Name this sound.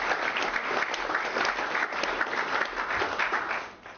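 applause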